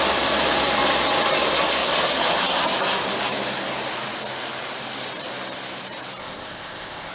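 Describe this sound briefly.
Light turbine helicopter running close by: a steady high turbine whine over rotor noise.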